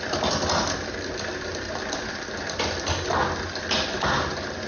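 Rear drivetrain of a Lectric XPedition e-bike being shifted into seventh gear, the smallest cog, while it turns: a steady ratcheting rattle from the freewheel and chain, with half a dozen sharper clicks as the chain moves across the cogs.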